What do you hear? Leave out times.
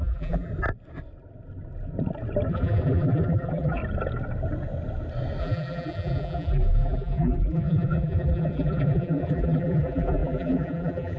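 Muffled underwater sound heard through a camera housing.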